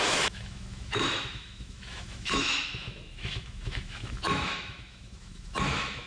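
Gas torch flame hissing, shut off under half a second in; then four heavy sledgehammer blows on the steel of a Caterpillar D9R equalizer bar, each a sharp metallic strike with a brief ring, a second or two apart, hammering at the heated pin to drive it out.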